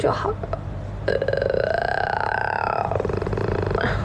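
A woman's voice: a brief murmur, then a drawn-out, low, rattly vocal sound, like a creaky hum or a burp, lasting nearly two seconds and trailing off.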